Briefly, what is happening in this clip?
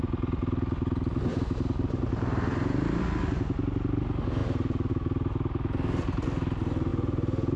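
Off-road motorcycle engine running at low speed.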